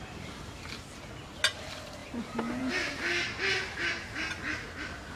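Ducks quacking in a quick run of calls, about four a second, from about two and a half seconds in. Just before that comes a single sharp clink of a metal spoon against a china dish.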